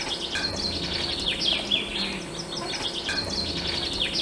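A small songbird singing a repeated phrase of quick chirps and downward-sweeping notes, over a faint steady low hum. The anchor windlass, switched on for a test, makes no sound: its electric motor is dead.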